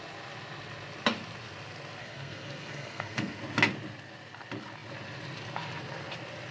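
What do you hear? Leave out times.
Stir-frying: a spatula scraping and knocking against a pan as vegetables sizzle in oil.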